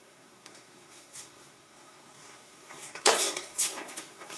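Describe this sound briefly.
Hands handling tools and a plastic handheld scan tool over an engine bay.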